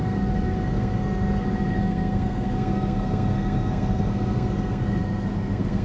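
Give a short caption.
Helicopter engine and rotors heard from inside the cabin in flight: a loud, steady drone with a strong low hum and several steady high whining tones.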